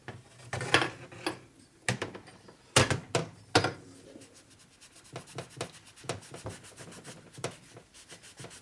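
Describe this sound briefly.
Cloth shop rag rubbed back and forth over an aluminium engine crankcase, wiping away excess case sealer, in quick repeated strokes.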